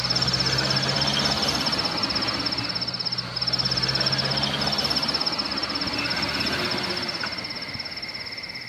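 Crickets chirping steadily as a night ambience, over a vehicle's low humming rumble that passes and fades away about seven and a half seconds in.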